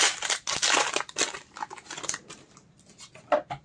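Foil booster pack wrapper crinkling and tearing open, loudest in the first second and a half, then dying down to a few light rustles and clicks.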